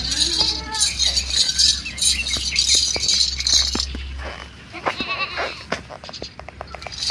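A goat bleating, a couple of short wavering calls in the first second or so and another about five seconds in, over a jangling, rattling noise that stops about four seconds in.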